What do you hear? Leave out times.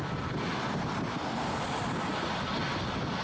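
Airbus A321neo's two Pratt & Whitney PW1100G geared turbofan engines at takeoff thrust, a loud steady jet noise through the takeoff roll and climb-out.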